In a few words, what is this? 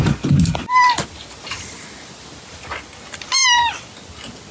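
cat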